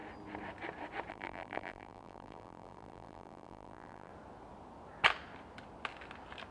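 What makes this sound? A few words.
hand saw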